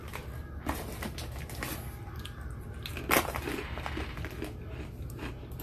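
Close-up chewing and crunching of food: scattered small crunches and crackles, with one sharper, louder crunch about three seconds in, over a steady low hum.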